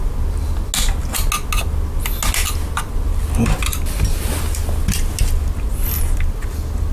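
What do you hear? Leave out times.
Thin sheet-metal case of a car radio being handled and pried apart by hand: scattered sharp clicks and metallic taps as the cover's tabs are worked loose, over a steady low rumble.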